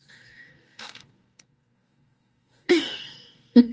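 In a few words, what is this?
voice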